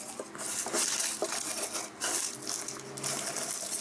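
Dry, papery onion skins crinkling and rustling as they are crumpled by hand and pushed into a glass jar, with a few sharp clicks of the skins and fingers against the glass.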